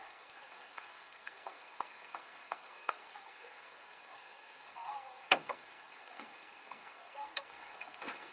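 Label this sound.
bamboo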